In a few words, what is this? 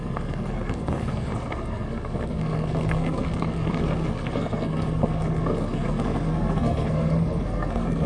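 truck engine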